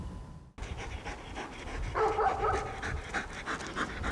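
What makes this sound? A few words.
dog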